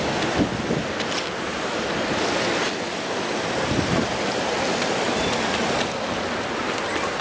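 Shallow river water rushing and splashing around concrete stepping stones, a steady running-water noise.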